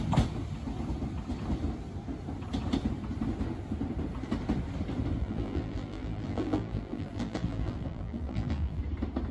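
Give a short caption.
Enshu Railway electric train pulling out of the station and moving away.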